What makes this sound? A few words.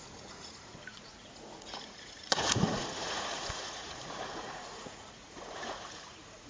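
splash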